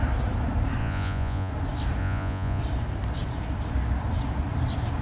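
Outdoor ambience: short high chirps, roughly one a second, over a steady low rumble.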